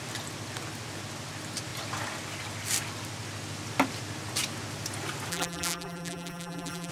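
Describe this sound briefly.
Milky rubber latex being poured from a plastic scoop into aluminium trays, trickling and splashing, with a few sharp knocks of the scoop against the trays or barrel. A steady low hum runs underneath.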